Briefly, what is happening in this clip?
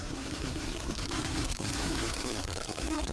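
Violent tornado striking a house, heard from inside on a handheld camera's microphone.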